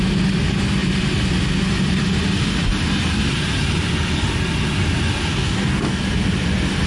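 Electric bouncy castle blower fan running steadily, a constant hum as it keeps the castle inflated. A short knock about two and a half seconds in.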